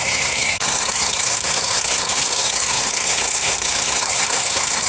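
Ford 1.3 engine idling steadily, with a brief dropout about a second in.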